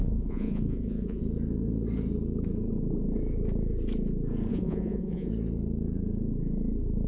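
A loud, deep rumbling drone run through a sweeping flanger-like effect, its tone swooshing up and down about every two seconds, with light scrapes and clicks over it.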